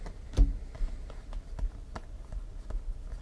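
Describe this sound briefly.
2017 Panini Classics football trading cards being flipped through by hand, the card stock snapping and sliding against the stack in a string of light, irregular clicks.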